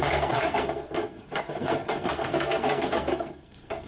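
Wooden spatula stirring and pressing thick ragi kali dough hard in a metal pot, a rapid run of knocks and scrapes against the pot's sides that eases off near the end. This is the strong mixing stage that works the cooked finger-millet flour into a smooth dough.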